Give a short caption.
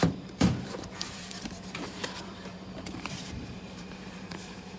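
A library book being handled on a desk: a rustle and a small knock.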